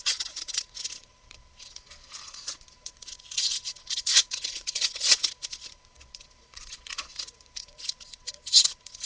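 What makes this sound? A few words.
card pack wrapper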